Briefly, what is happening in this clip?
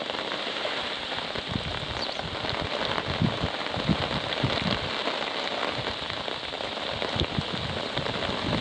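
Steady hiss of rain falling, with wind buffeting the microphone in irregular low gusts.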